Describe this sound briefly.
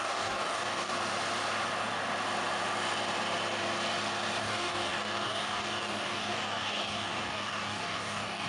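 New Holland combine harvester with a swath pickup header, running as it lifts and threshes a borage swath.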